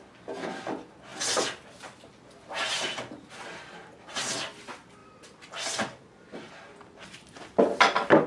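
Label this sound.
hand plane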